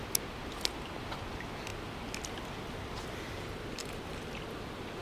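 Sharp clicks and small handling noises as a small trout is unhooked with pliers at the water's edge, the two loudest clicks within the first second, then a few fainter ticks.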